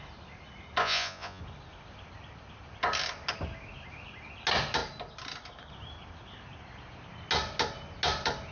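Socket ratchet being worked on a nut of the new steering linkage at the front steering knuckle: short bursts of ratcheting, in separate strokes a second or two apart, then several in quick succession near the end. Birds chirp faintly in the background.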